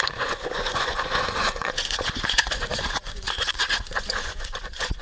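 Footsteps crunching on a gravel track and gear rustling, with rubbing and handling noise from a body-worn camera and a constant low rumble.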